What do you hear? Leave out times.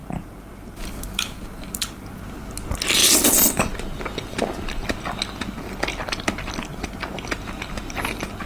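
Close-miked eating of stir-fried udon noodles with chopsticks: slurping and wet, clicking chewing sounds.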